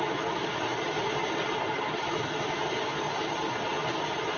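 Flour-coated chicken pieces deep-frying in hot oil in a wok, with a steady sizzle.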